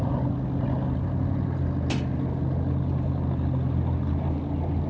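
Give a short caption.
Motorboat outboard engines running.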